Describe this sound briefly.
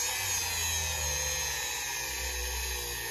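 Small high-speed rotary tool with a polishing wheel whining as it polishes the metal wheels of a model train truck. Its pitch wavers up and down as the wheel is pressed on and eased off.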